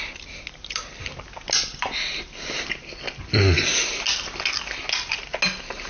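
Close-miked mouth sounds of someone chewing a mouthful of jambalaya: wet chewing with sharp lip and tongue clicks. A short hummed 'mm' falls in pitch about three and a half seconds in.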